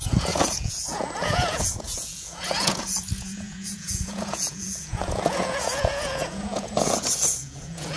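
Electric motor and gear drive of an Axial SCX10 RC rock crawler whining in bursts as it is throttled up a rock face, its pitch wavering with the throttle, with pauses between bursts. Sharp clicks and scrapes of the tyres and chassis on stone are heard along with it.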